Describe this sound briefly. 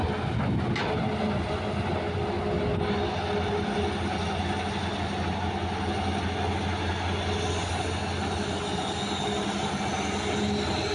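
Hitachi hydraulic excavator's diesel engine and hydraulics working steadily as it loads soil fill into a dump truck.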